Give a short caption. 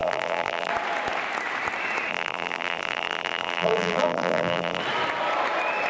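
Audience applauding steadily as the singing ends.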